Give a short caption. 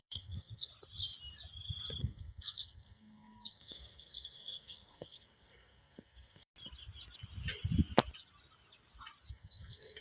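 Birds chirping and calling over a steady high insect drone in open farmland.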